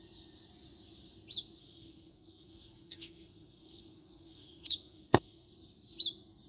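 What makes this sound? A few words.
engine, bird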